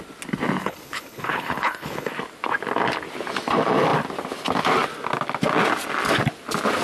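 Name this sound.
fire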